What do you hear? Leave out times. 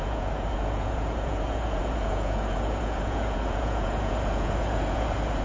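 Class 43 HST power car's diesel engine running, a steady low drone that grows gradually louder.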